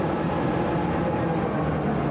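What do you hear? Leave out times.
Diesel locomotives, led by Victorian Railways T-class T342, hauling a train across a steel truss bridge: a steady engine drone with a dense layer of running noise.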